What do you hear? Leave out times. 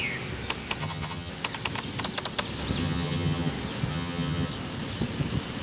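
Street ambience under trees. Small birds chirp in short bursts over a steady high hiss.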